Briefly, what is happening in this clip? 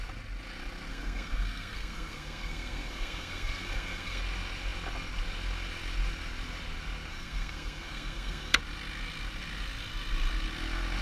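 ATV engine running as the quad is ridden over rough ground, its pitch rising and falling with the throttle, with a few sharp knocks.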